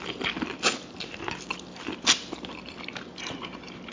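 A person biting into and chewing a sauce-coated corn on the cob. It comes as scattered short mouth clicks, the loudest about a second in and again just past two seconds.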